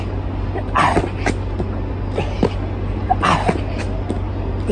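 A man's forceful breaths puffed out hard during burpees, twice, about two and a half seconds apart, with a few light taps of hands and shoes on the asphalt between them.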